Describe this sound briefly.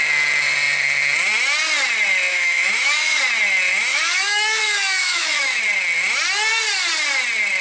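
Small nitro glow engine of a Tamiya TGX RC car running, settling to a steady idle between a dozen or so quick throttle blips that rise in pitch and drop back. It runs after a fuel-system overhaul.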